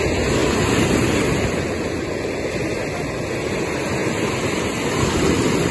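Ocean surf breaking and washing over a rocky cobble shore, a steady rush that swells about a second in and again near the end.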